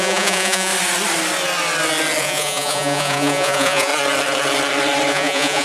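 Several Suzuki Xipo 120 two-stroke racing motorcycles running at speed together, a steady engine drone that rises and falls slightly in pitch.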